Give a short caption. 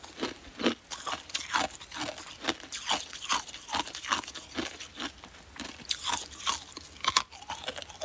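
A person biting and chewing a long icicle.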